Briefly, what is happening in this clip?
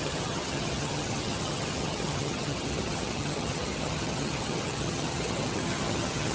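Steady rush of falling water from the Tad Sae waterfall's tiered cascades.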